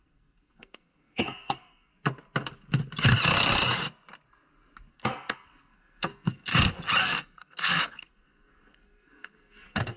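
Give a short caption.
Cordless impact wrench undoing the wheel nuts on a large all-terrain-vehicle wheel, running in repeated loud rattling bursts with pauses between them.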